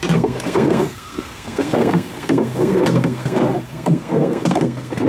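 Long metal spatula stirring and scraping noodles and fried chicken around a large steel pan, in repeated strokes about once a second.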